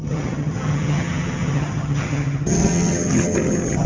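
Quad bike (ATV) engine running at a steady speed. About two and a half seconds in, the sound changes abruptly to a quad engine running close by, its pitch wavering.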